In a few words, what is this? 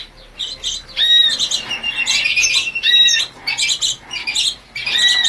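canary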